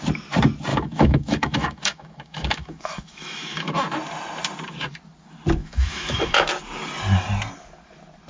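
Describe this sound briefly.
A screwdriver turning small screws out of plastic dashboard trim, heard as a run of small irregular clicks and scrapes of the tool and plastic.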